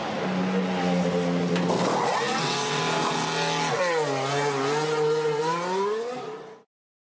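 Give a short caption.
Formula 1 car's turbo V6 engine in the pit lane: a steady note on the pit-lane speed limiter whose pitch swoops down and climbs again several times as the car slows into its box and pulls away.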